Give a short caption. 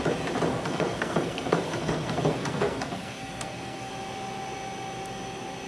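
Tool changer chain magazine of a KIWA KNH-426X horizontal machining center indexing.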